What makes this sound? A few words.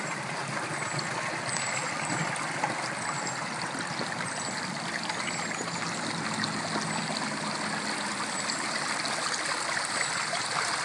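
stream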